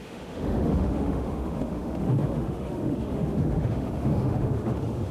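Rolling thunder: a deep rumble that swells in under half a second in, stays heavy and eases off near the end.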